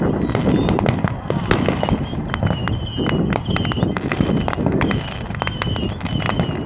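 Fireworks going off: a dense, irregular run of sharp pops and bangs, several a second, with a loud bang right at the start.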